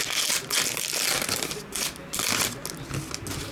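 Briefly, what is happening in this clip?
Foil wrappers of Panini Revolution basketball card packs being crinkled and torn open by hand. The crackling comes in irregular bursts, with brief lulls between packs.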